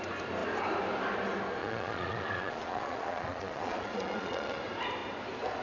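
A dog barking over the steady chatter of a crowd.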